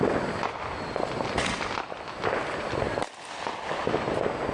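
Fireworks going off: about ten irregular bangs and pops, some overlapping, with the sharpest crack about three seconds in.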